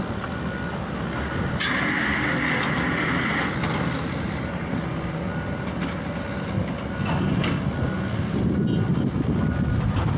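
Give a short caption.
A heavy diesel engine running steadily close by.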